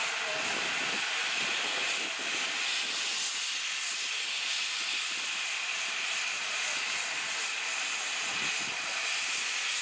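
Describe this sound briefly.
Loud, steady hiss of steam blowing from the cylinder drain cocks at the front of the LNER A4 steam locomotive 60007 Sir Nigel Gresley.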